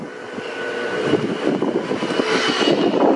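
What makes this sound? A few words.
scooter engine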